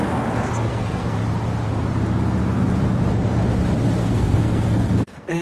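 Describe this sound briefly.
Road traffic passing on a highway bridge.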